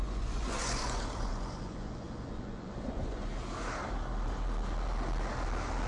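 Steady engine hum and road noise of a car being driven, heard from inside it. Two other vehicles swell past, one about half a second in and one about three and a half seconds in.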